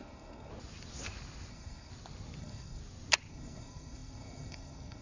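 Baitcasting reel giving a single sharp click a little past halfway as it is handled after a cast, over faint quiet lakeside background.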